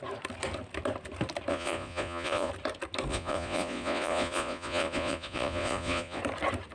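A hand beating thick rice and urad dal dosa batter in a metal bowl, making quick wet slaps and squelches about four times a second. The sound stops abruptly near the end.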